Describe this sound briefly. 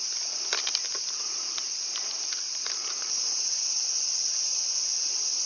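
A steady, high-pitched drone of insects singing, with the crinkling of plastic lure bags and clicks of a plastic tackle box being handled over it for the first two thirds.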